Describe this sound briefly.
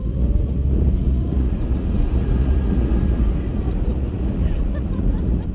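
Wind buffeting the camera's microphone in flight on a tandem paraglider: a steady, low rumbling rush.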